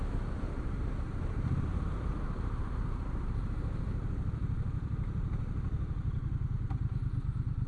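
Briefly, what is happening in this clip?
Motorcycle engine running under way, with wind rushing over the helmet-level microphone at speed.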